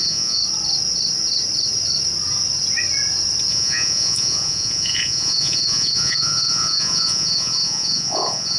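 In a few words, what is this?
cricket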